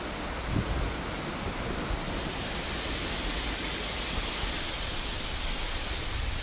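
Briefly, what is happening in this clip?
Eden Falls waterfall pouring into its plunge pool: a steady rush of falling water, running strong.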